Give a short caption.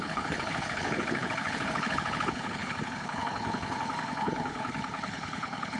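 Single-cylinder diesel engine of a two-wheel walking tractor running while it pushes rice straw.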